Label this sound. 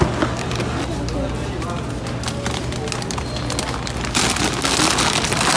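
plastic bags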